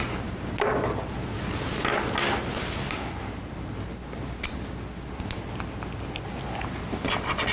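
Small inductive proximity sensor and its cable connector being handled and fitted together: a few scattered sharp clicks and taps, the loudest about 1 and 2 seconds in, over a steady low hum.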